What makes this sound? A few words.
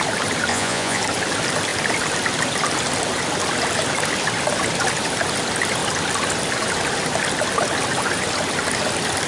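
stream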